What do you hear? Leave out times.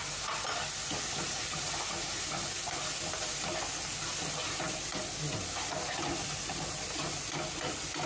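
Chicken, bacon and mushroom sizzling in a frying pan while a metal slotted spoon stirs and scrapes through them, clinking sharply against the pan and bowl many times.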